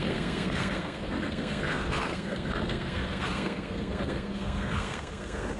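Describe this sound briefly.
Rustling and footsteps through long grass with wind on the microphone, over a steady low hum.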